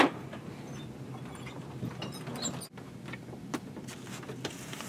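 Hardbound journal volumes being handled on library shelves: a sharp knock just after the start, then scattered light taps and scrapes. A steady low hum runs underneath.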